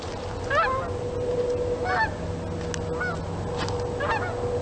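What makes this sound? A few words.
goose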